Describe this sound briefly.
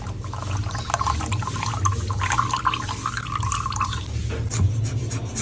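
Oil from an opened tin of sardines pouring in a thin trickle into a ceramic cup.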